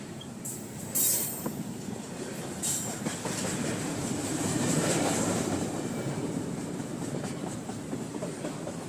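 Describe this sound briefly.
Double-stack intermodal container train's well cars rolling past: a steady rumble of steel wheels on rail.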